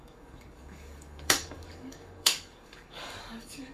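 Two sharp clicks about a second apart as a stick of a Boom Boom Balloon game is pushed down notch by notch through the plastic frame toward the balloon.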